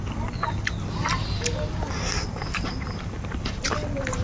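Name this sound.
chicken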